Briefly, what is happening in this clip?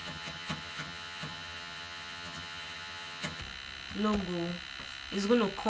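Steady electrical hum on the recording.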